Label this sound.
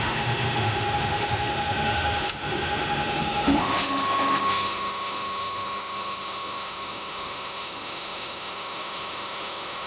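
CNC mill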